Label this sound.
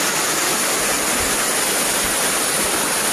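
flowing water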